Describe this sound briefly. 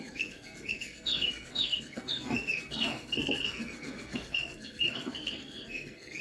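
A small bird chirping rapidly and repeatedly in short, high-pitched calls, many sliding up or down in pitch.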